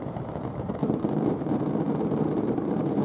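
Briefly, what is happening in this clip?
Fireworks display going off in a dense, continuous barrage of bangs and crackling that swells and eases several times.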